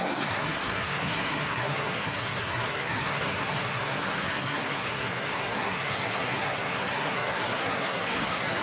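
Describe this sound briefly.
Mountain stream cascading over rocks: a steady rush of running water.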